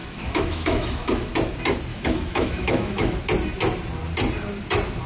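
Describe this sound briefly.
Steady hammering.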